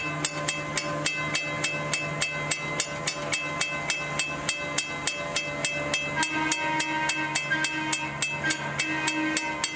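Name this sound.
crossing bell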